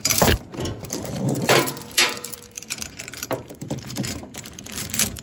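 Loose steel chain clinking and rattling as the excess is wrapped around a ratchet binder's handle, with a few sharper clanks of link on link and metal, the loudest about half a second and two seconds in.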